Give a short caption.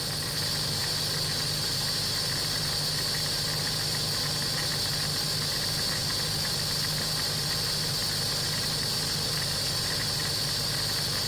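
Microlight aircraft engine and propeller running at a constant speed: a loud, even drone with a steady high whine above it.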